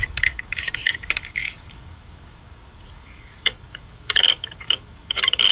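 Metal clinks and light ringing taps from a pin spanner working the locking flange nut on an angle grinder's spindle, tightening a fresh cutting disc. There are scattered small clicks at first, then a short lull, then a few sharper ringing clinks near the end.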